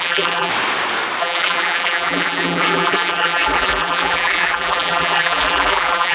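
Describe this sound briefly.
Hockey skates scraping and carving on ice, with wind rushing over the body-worn camera's microphone and scattered sharp clacks of sticks and puck.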